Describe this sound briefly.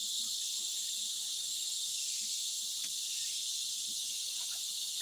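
Steady high-pitched chorus of forest insects, even in level throughout.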